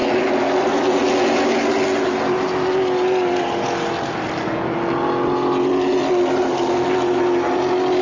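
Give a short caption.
A field of short-track stock cars racing together, their V8 engines running hard in a steady, layered drone that wavers in pitch as the pack goes through the turn.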